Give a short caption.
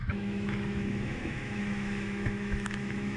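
250-horsepower outboard motor pushing a boat at speed, a steady drone under the rush of water from the wake and wind on the microphone.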